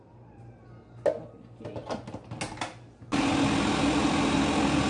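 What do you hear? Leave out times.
Ninja countertop blender: sharp clicks and knocks as the lid is pressed and locked onto the jar.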